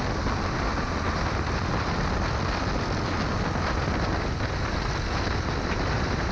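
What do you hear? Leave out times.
Go-kart engine running at speed on track, mixed with a steady rush of wind over the kart.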